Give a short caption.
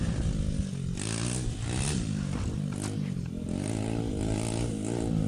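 Honda XR100 dirt bike's single-cylinder engine being ridden, revving up and down repeatedly as the throttle opens and closes.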